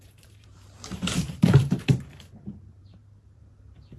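A quick run of loud knocks and thumps lasting about a second and a half, over a faint steady low hum.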